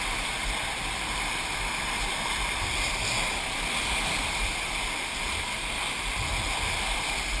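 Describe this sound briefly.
Steady rush of churning whitewater in a muddy river rapid, heard from just above the water's surface.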